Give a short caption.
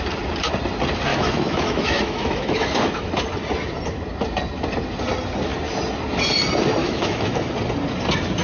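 Railroad passenger cars rolling slowly past at close range.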